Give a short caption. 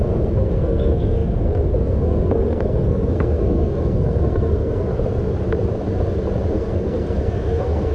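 Steady, low-pitched wind and rolling noise from a camera carried on a moving bicycle, with wind on the microphone and tyres running over paving stones.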